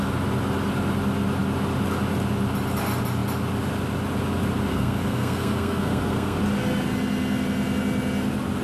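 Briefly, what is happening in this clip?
Excavator's diesel engine and hydraulic system running steadily under the rock splitter attachment.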